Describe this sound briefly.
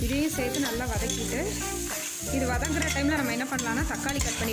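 Sliced onions, bay leaves and whole spices sizzling in oil in an aluminium pressure cooker, stirred with a perforated metal spoon that scrapes against the pot.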